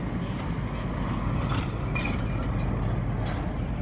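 A vehicle's engine running close by as it drives past, a steady low rumble, with a few short clicks around the middle.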